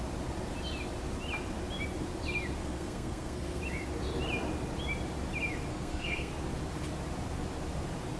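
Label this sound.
bird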